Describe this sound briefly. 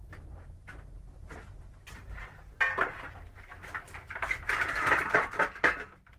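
Metal clanking and scraping as a fire-fed boiler is tended by hand.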